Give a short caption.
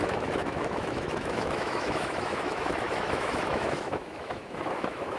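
Bass boat underway at speed on choppy water: the outboard motor's running noise blended with rushing wind on the microphone and water rushing past the hull. The loudness eases briefly a few times.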